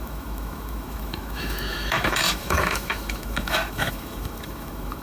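A cluster of light, sharp metallic clicks and clinks starting about two seconds in, the first the loudest, fading over about two seconds: steel tweezers being set down on the workbench.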